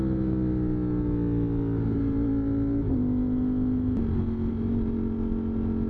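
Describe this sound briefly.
Ducati Streetfighter V4's V4 engine, heard from the bike.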